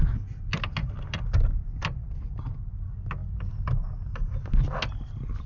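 Hand tools and metal parts being handled, giving irregular small clicks and knocks over a low background rumble.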